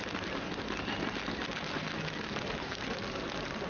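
Fireworks crackling and popping continuously, a dense rain-like crackle with no single bang standing out.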